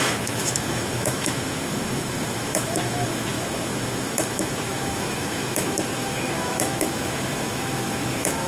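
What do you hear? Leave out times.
Small tactile push button on a circuit board being pressed over and over, sharp clicks in close pairs.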